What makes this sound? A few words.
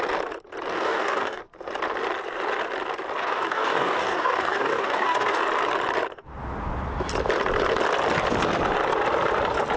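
toy truck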